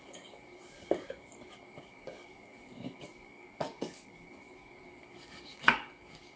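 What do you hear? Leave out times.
A kitchen knife shredding cabbage on a wooden cutting board.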